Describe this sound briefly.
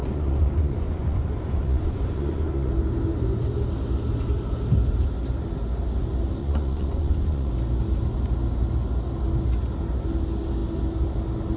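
Steady low rumble of a moving passenger train heard from inside the car: wheels running on the rails.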